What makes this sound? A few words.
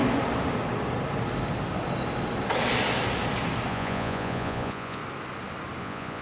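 hangar ambience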